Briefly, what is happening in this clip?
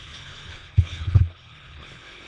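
Off-road motorcycle engine running at low revs.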